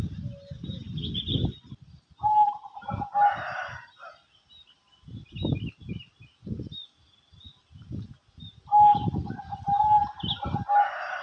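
A rooster crowing twice, about six seconds apart, each crow a long held note that ends in a rougher burst. Faint high chirps of small birds and an uneven low rumble fill the gaps.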